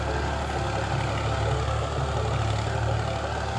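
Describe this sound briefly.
Ghazi farm tractor's diesel engine running steadily under load as it pulls a rotary tiller through the soil, heard from a distance as an even, low drone with no change in pitch.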